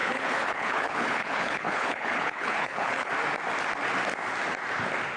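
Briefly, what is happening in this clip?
Crowd applauding.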